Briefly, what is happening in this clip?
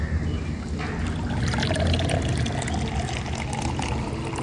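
Water poured from a jug into a drinking glass, a steady pouring splash that starts just after a moment of silence.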